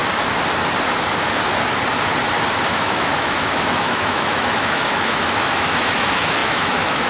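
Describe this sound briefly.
Heavy rain falling, a steady, even hiss that does not let up.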